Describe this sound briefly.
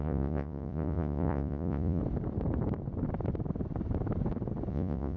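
Casablanca Lady Delta ceiling fan running at close range, its airflow buffeting the microphone in a loud, uneven rush.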